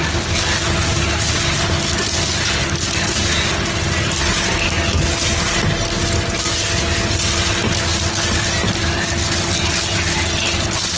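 Gloved hands mixing fried tofu and vegetarian ribs with sauce in a stainless steel bowl: a steady wet, crackly rustling of plastic gloves and food, with a few light knocks against the bowl. A faint steady hum runs underneath.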